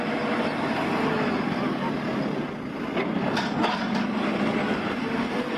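JCB backhoe loader's diesel engine running as the digging arm works, a steady, dense machine noise with a few knocks about halfway through.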